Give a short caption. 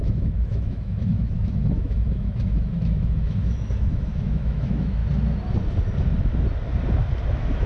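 Passenger train running at speed, heard from on board: a steady heavy rumble of wheels on rails with wind on the microphone.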